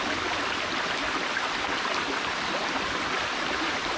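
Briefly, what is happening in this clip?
Shallow rocky creek babbling steadily over stones.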